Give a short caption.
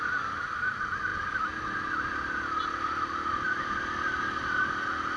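Motorbike riding through town traffic, heard from the rider's seat: steady engine and road noise with a high wavering whine throughout.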